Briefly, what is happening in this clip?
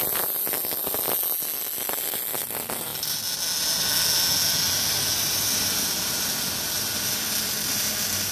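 MIG welder crackling and sputtering as exhaust pipe is welded under the car, with shop work noise around it.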